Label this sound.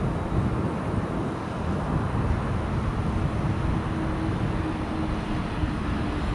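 jet airliner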